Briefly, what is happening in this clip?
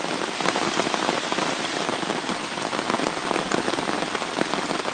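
Heavy rain falling steadily, a dense hiss of countless small drops striking wet stone and leaves.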